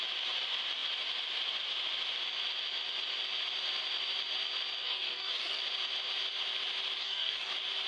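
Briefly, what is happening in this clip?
Jobsite table saw running steadily as it rips a long sheet of plywood lengthwise into a strip, with a high whine and the blade cutting through the wood.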